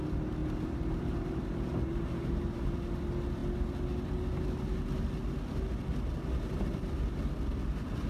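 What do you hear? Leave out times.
Car engine under sustained load at track speed, heard from inside the cabin over road and wind noise. Its pitch climbs slowly as the car accelerates.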